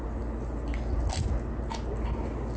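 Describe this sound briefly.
Shiba Inu gnawing and chewing a large bone treat held in a hand: scattered sharp crunches and clicks of teeth on the hard treat, with wet chewing between them.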